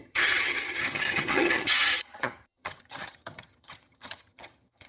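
Dry food poured into a pantry container in a rattling stream for about two seconds, followed by a string of light clicks and taps.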